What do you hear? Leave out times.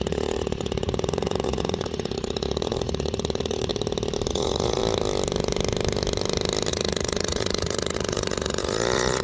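Gas engine of a giant-scale RC biplane model running steadily on the ground.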